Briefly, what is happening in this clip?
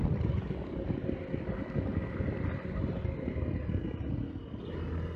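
Yamaha XTZ Ténéré 250's single-cylinder engine running steadily as the motorcycle rides along at road speed, over a low, uneven wind rumble on the microphone.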